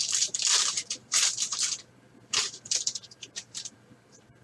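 Plastic wrapper of a sports card pack being torn open and crinkled, in a run of loud rustling crackles over the first two seconds. Softer ticks and shuffles follow as the cards are slid out and flicked through.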